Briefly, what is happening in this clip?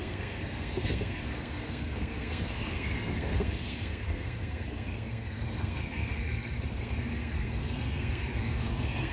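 Double-stack intermodal freight train rolling past: a steady rumble of steel wheels on rail, with faint wavering wheel squeal and a few knocks from the well cars.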